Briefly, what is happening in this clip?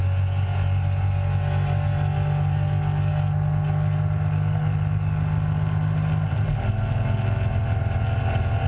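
Race car engine at racing speed heard from inside the cockpit, its pitch climbing and falling as it is driven hard through the corners.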